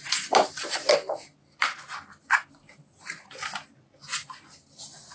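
Hands handling a glossy cardboard Blu-ray box set and its fold-out card panels: crisp rustles, slides and light taps of card, bunched in the first second or so, then scattered and lighter, with a soft brushing slide near the end.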